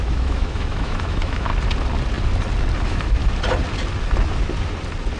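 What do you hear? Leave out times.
A 2009 Nissan Altima Hybrid's tyre rolling along a leaf-strewn dirt track, heard close to the wheel: a low rumble with crackling and scattered clicks from leaves, twigs and grit, and a faint engine tone rising and falling underneath.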